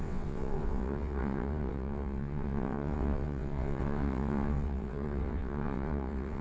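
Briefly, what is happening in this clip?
Steady low rumble of a boat under way on the river, its motor running, with small swells in level.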